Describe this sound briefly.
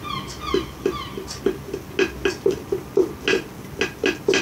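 Sourdough starter freshly fed with flour and warm water being stirred in a glass jar with a thin stick.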